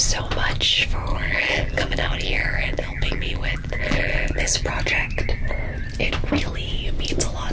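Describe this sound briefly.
A woman's soft ASMR whispering, with scattered small clicks.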